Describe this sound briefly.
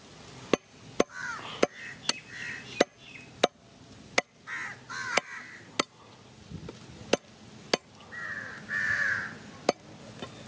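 A cleaver chopping raw chicken on a wooden stump block, giving sharp, irregular knocks, while crows caw again and again in short bursts.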